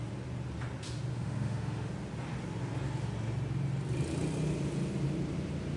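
Steady low engine rumble, with one sharp snap about a second in.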